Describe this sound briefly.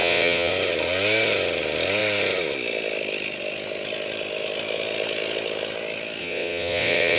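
Chainsaw running at high revs close by, its engine note sagging and recovering again and again.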